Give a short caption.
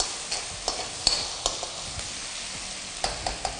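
Freshly added chopped onions sizzling in hot oil in a kadai.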